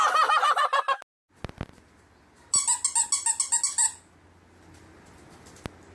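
An animal's loud, rapid squawking calls for about a second and a half, then, after a break, a run of about eight short, evenly spaced high squeaks.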